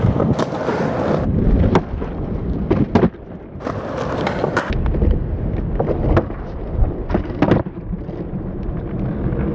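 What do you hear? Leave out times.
Skateboard rolling on concrete, with the sharp snaps of nollie flips being popped off the nose and the clacks of the board landing, several times over.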